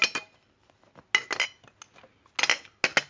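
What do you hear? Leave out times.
Old rusty steel hand tools, such as pipe wrenches, tin snips and shears, clinking and clanking against one another as they are picked up, shifted and set down in a pile, in an irregular run of sharp metallic knocks.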